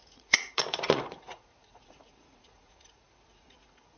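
Small hard objects handled and knocked on a workbench: one sharp click about half a second in, then a brief clatter.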